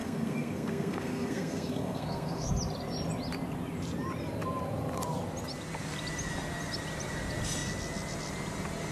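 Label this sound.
birds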